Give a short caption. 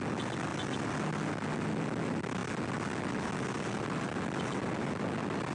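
Kawasaki Ninja 650's parallel-twin engine running under way.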